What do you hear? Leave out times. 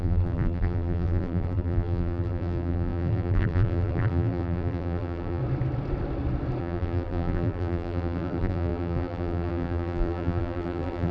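Steady low rumble of wind and road noise from riding a bicycle.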